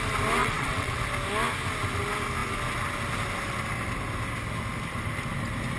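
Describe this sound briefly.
Snowmobile engine running under way, heard from the rider's own sled.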